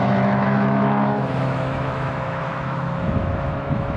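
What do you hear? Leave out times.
Several historic racing cars running hard on a circuit, among them an FFR Cobra Daytona Coupé, their engine notes overlapping and stepping up and down in pitch as the cars drive away.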